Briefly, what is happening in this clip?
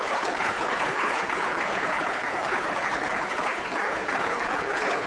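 Sustained, steady applause from members of parliament in the debating chamber.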